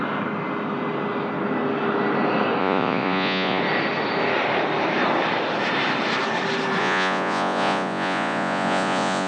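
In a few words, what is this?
jet engine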